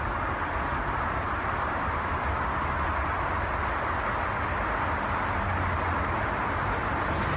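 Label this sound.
traffic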